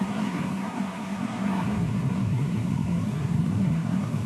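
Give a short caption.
Steady low rumble of outdoor background noise with no distinct events, and a faint thin hum running through it.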